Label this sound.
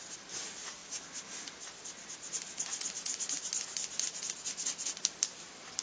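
glitter pen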